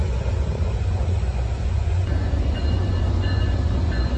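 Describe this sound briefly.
MBTA Commuter Rail diesel locomotives running with a loud, steady low rumble.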